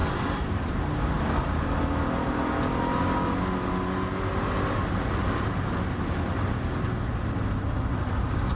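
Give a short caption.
Triumph TR7 race car's engine heard from inside the cabin at racing speed, its note rising and falling with the throttle and gear changes.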